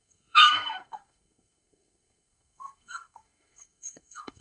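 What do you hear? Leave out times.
A puppy barking and whining: a few separate short barks or yelps.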